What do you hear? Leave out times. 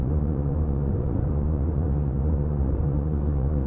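Steady cabin noise of an Airbus A320-232 in cruise: an even rush of airflow and engine noise heard from inside the passenger cabin.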